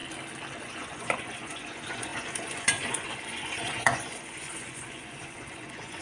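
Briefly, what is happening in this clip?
Metal spatula stirring simmering chicken curry in a black wok: a steady bubbling sizzle.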